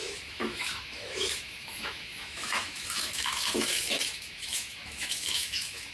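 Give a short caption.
Eating sounds: slurping and smacking of mouthfuls of stew and rice, with light spoon clicks, in short irregular bursts.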